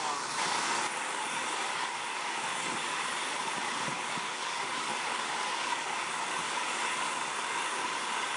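Hand-held propane torch burning with a steady rushing hiss, with a faint steady tone in it.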